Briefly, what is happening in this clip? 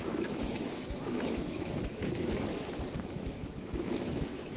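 Mountain bike riding fast down a dry dirt trail: tyres rolling over loose dirt with frequent small knocks and rattles from the bike over bumps, and wind buffeting the microphone.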